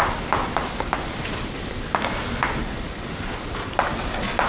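Chalk writing on a chalkboard: sharp little taps and scrapes of the chalk as letters are written, coming in small groups with short pauses between.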